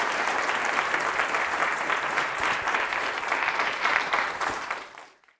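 Audience applauding, a dense patter of many hands clapping that fades out shortly before the end.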